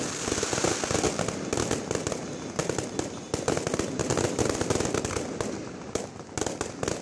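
Fireworks display going off in quick succession: a dense, continuous run of bangs and crackles from bursting aerial shells, easing briefly about two-thirds of the way through.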